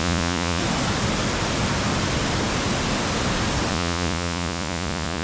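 Waterfall: a loud, steady rush of falling water, even and unbroken.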